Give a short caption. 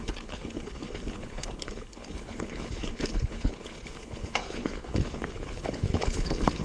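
Mountain bike rattling and knocking as it is ridden fast over a rough dirt trail, with the rumble of tyres on dirt.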